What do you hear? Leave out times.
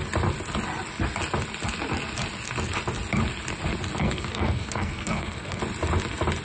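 Canned tuna with diced bell peppers and onion frying and sizzling in a nonstick frying pan while being stirred with tongs, with many small scattered clicks.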